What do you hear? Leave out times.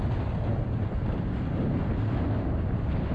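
Expedition Everest roller coaster train running along its steel track, a steady low rumble with wind rushing over the microphone.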